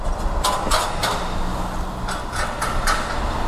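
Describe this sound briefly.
Car driving through city traffic: a steady low road and engine rumble, with scattered short clicks and knocks.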